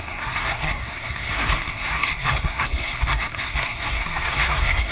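Footsteps crunching and rustling through roadside gravel and weeds, muffled through a chest-mounted GoPro's housing, with an uneven low rumble of wind on the microphone.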